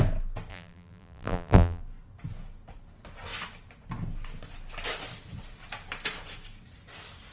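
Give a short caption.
A cardboard Topps Series 2 hobby box of trading cards being handled on a table: several sharp knocks as it is set down and moved.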